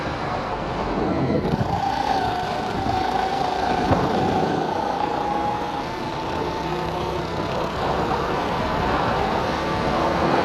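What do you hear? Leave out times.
Go-kart engine running flat out on track, its pitch climbing slowly along the straights, with surges of wind rush on the onboard microphone.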